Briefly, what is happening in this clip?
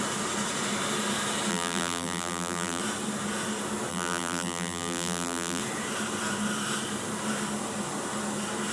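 Steel shot blast cabinet blasting a cast-iron cylinder head with fine stainless steel shot.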